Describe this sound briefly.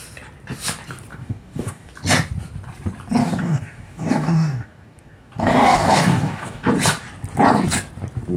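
Two small dogs play-fighting.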